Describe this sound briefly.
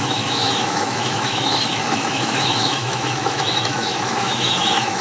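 Strong storm wind blowing, a steady rushing noise.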